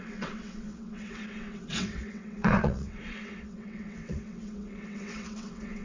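A metal ravioli mold knocks down onto the counter once, sharply, about two and a half seconds in, amid soft rustling of pasta dough being handled. A steady low hum runs underneath.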